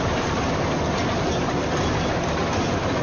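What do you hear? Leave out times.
Deutz-Fahr Agrolux 80 tractor running steadily under load while a Shaktiman Tusker rotavator churns soil and banana stubble behind it, a dense mechanical rattle.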